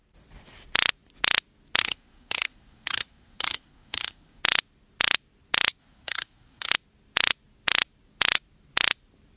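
A smartphone speaker running the phyphox sonar measurement sends out short, high-pitched sound pulses, about two a second, sixteen in all. Each one is the transmitted ping whose echo off a wall the app times to measure the speed of sound. The pulses stop a little after eight and a half seconds in, when the measurement is paused.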